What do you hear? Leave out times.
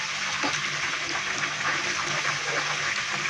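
Chicken pieces deep-frying in hot oil, a steady sizzle, while a slotted spatula stirs them in the pan.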